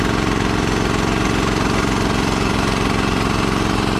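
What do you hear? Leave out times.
Gas snowblower engine running steadily under load as the machine clears snow and throws it out of the chute.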